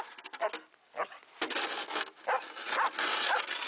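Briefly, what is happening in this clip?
A dog barking and yipping repeatedly in short calls, over a steady rough scraping hiss.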